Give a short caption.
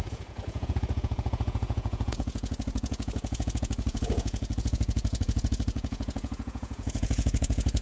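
ATV engine running.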